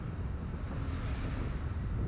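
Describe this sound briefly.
Wind buffeting a helmet-mounted action camera's microphone on a moving scooter, a loud steady rumble mixed with the scooter's engine and surrounding city traffic.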